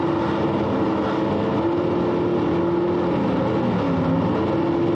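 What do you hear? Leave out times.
Two A/Gas gasser drag cars, one a 1955 Chevy, idling and revving loudly at the starting line, their engine pitch held and stepped up and down.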